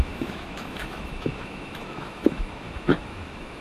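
A few faint footsteps on dry dirt, four soft steps about a second apart and unevenly spaced, over a quiet outdoor background.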